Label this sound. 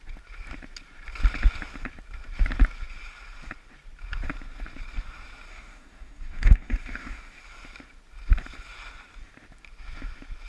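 skis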